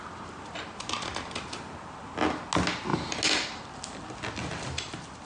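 Light plastic clicks and taps of plastic pry tools and guitar-pick openers against an iPod Classic's case and the wooden tabletop, as the case seam is being wedged open. The clicks come irregularly, bunching into a louder cluster about halfway through.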